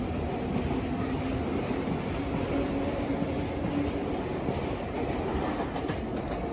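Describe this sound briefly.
Sotetsu Line electric train moving along a station platform.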